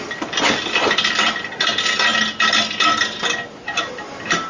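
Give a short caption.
Allen key working a socket-head screw into a steel angle-iron guard at the base of a milling machine.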